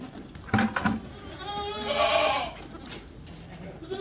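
Goats bleating: one long wavering bleat in the middle and another starting near the end. Two sharp knocks about a second in are the loudest sound.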